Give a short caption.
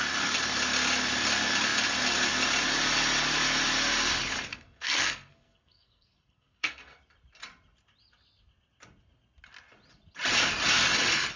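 DeWalt cordless reciprocating saw cutting through a galvanized steel trailer tongue in two long runs.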